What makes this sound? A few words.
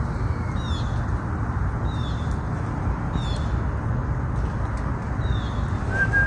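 bird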